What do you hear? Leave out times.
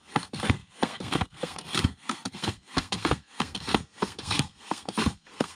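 Silky Katana Boy 650 folding handsaw cutting through a tree trunk.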